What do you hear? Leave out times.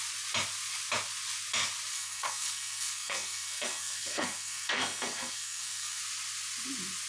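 Food sizzling as it is stir-fried in a steel wok, with frequent sharp clicks and scrapes of a wooden spatula against the pan.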